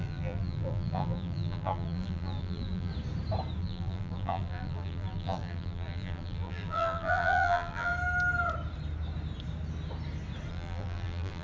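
A rooster crowing once, a pitched call of about two seconds a little past the middle, over a steady low hum.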